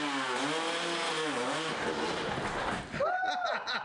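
Motorcycle engine revving, its pitch swooping down and back up about once a second. It cuts off about three seconds in, and a different, higher wavering pitched sound follows.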